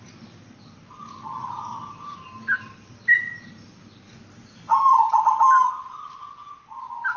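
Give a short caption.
Caged songbirds calling back and forth: a yellow-vented bulbul and a zebra dove.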